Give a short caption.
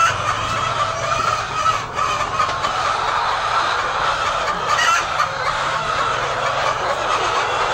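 A large flock of white laying hens clucking and calling together in a steady, overlapping chorus, with occasional louder calls standing out.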